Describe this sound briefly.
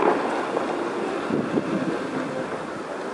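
Fireworks going off.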